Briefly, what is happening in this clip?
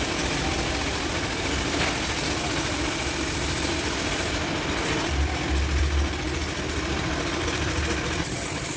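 Steady hiss of compressed air through a gravity-feed paint spray gun.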